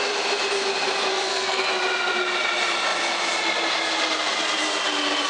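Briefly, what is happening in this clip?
JR Kyushu 305 series electric train pulling into an underground station and braking. Its electric motor whine, several tones together, falls slowly in pitch as it slows, over a steady rolling noise from the wheels.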